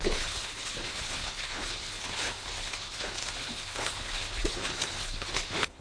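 A steady crackling hiss over a low hum, starting abruptly a moment in and cutting off suddenly at the end.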